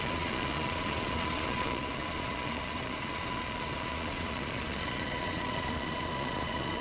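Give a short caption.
Cabin noise of a military helicopter in flight: a steady engine and rotor rumble with a constant high whine over it.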